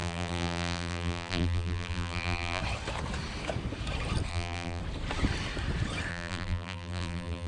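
Wind buffeting the microphone in a steady rough rumble, with surf washing against the rocks underneath.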